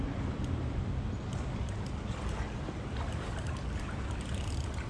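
Steady low rumble of wind on the microphone mixed with flowing creek water, with a few faint scattered ticks.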